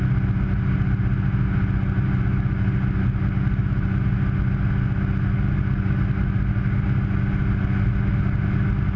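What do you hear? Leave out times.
Front-loading washing machine drum spinning fast on its spin cycle, heard from inside the drum: a steady, loud drone with a constant low hum that does not change.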